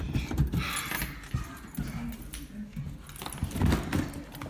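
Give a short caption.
Keys jangling as an apartment door is unlocked and opened, among scattered clicks and rustles.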